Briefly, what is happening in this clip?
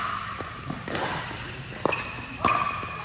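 Pickleball rallies.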